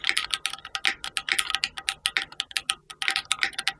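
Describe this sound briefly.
Keychron Q1 aluminium 75% mechanical keyboard with stock Gateron Phantom Red linear switches being typed on quickly, in runs of keystrokes broken by several short pauses. The board is unmodded, which the owner calls hollow and pingy.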